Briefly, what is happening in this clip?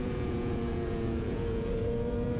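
BMW S1000RR inline-four engine running under way, its pitch rising and falling gently as the throttle is rolled on and off through the bends, with wind rush on the microphone.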